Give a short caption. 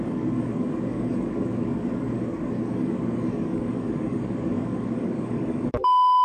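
A low, steady background noise.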